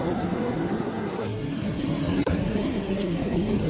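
Ocean surf breaking on a beach, a steady rush mixed with wind noise on the microphone.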